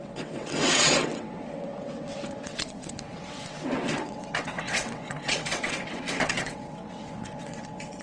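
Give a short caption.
A metal clamp being handled and fitted onto steel workpieces on a steel welding table.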